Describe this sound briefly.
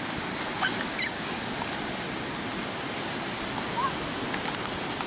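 Ocean surf washing steadily onto the beach, with a few short shouts and squeals from children's voices.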